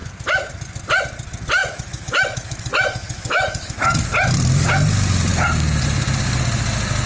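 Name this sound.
dog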